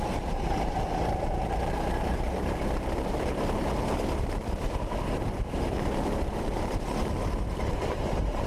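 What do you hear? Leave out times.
Go-kart running at racing speed around an indoor track, heard from a camera mounted on the kart: a loud, steady rumble of motor and rushing noise, with a faint whine that rises and falls as the kart speeds up and slows through the corners.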